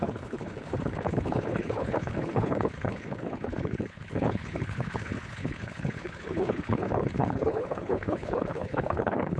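Grillo two-wheel tractor (motocultor) engine running as it pulls a mouldboard plough through the soil, with irregular buffeting of wind on the microphone.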